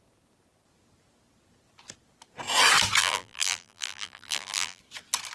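Paper trimmer's cutting blade sliding along its rail through a strip of patterned paper: one rasping stroke about two and a half seconds in, followed by several shorter scrapes and rustles of paper.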